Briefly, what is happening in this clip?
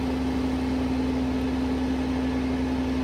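Rollback tow truck's engine idling while its winch slowly drags a car up the bed.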